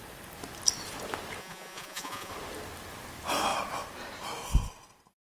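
A man breathing out audibly close to the microphone in two short huffs, the second ending in a low knock of handling, then the sound cuts off abruptly.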